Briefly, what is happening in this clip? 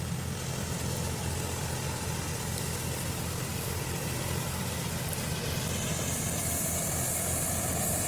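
A John Deere 5310 tractor's three-cylinder diesel engine runs steadily under load while it drives a tractor-mounted combine harvester cutting and threshing wheat.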